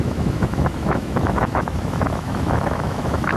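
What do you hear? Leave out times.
Heavy wind buffeting the microphone while it moves across a bridge, a loud rough rumble over a low steady drone.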